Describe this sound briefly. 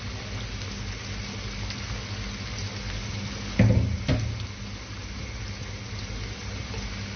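Sliced shallots sizzling as they fry in hot oil in an aluminium wok, stirred with chopsticks, with small clicks over a low steady hum.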